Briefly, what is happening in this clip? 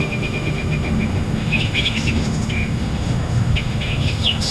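Several small birds chirping and calling.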